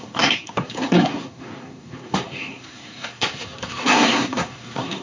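12 mm plywood shims being knocked and slid into place under the feet of steel shelving racking: a handful of separate knocks and clatters, with a short scrape about four seconds in.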